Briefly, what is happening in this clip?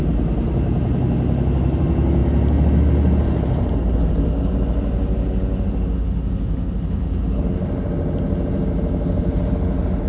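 MAN Lion's City LE city bus driving, its diesel engine and ZF Ecolife automatic gearbox heard from inside the cabin over steady road rumble. The engine note shifts several times.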